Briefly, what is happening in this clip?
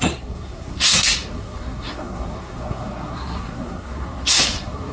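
A run of short, sharp clicks or taps at uneven spacing, about eight in all.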